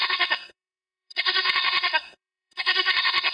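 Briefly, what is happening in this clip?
A run of farm-animal sound clips: a pig grunting in two quick pairs.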